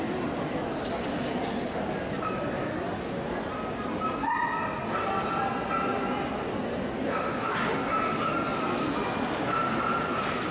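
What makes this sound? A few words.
dog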